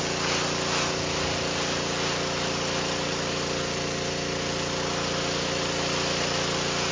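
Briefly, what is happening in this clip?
Pressure washer running steadily.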